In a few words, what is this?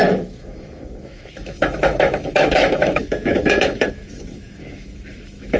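fork in pan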